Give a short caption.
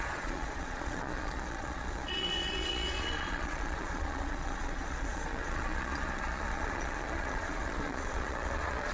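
Street traffic heard from inside a car's dash cam: a steady low rumble of idling engines and road noise.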